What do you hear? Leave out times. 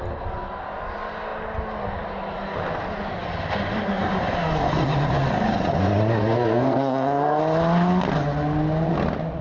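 Škoda Fabia rally car driven hard at full race speed, its engine note climbing steeply through the gears and dropping back at each shift and lift, over several passes.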